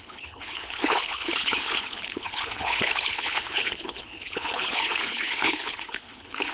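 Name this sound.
water splashing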